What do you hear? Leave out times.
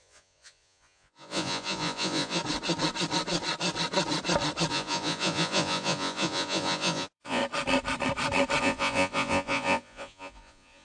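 Hand saw cutting through a thick green bamboo culm in fast, even back-and-forth strokes.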